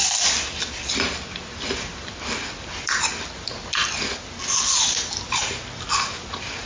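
Someone biting and chewing crunchy food close to the microphone, with a crisp crunch about once a second.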